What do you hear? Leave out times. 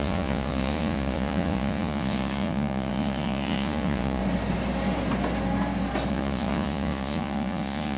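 Caterpillar tracked excavator's diesel engine running steadily under load while the bucket drags and levels soil.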